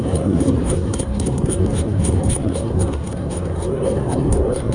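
Hand-held metal fish scaler scraping scales off a fish's skin in quick, even strokes, about four or five a second, over a steady low rumble.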